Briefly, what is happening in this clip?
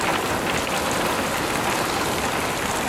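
Heavy rain falling steadily in a rainstorm, a dense even hiss of drops.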